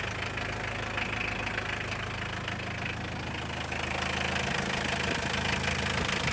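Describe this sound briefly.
Mitsubishi Canter truck's diesel engine idling steadily with a knocking diesel clatter.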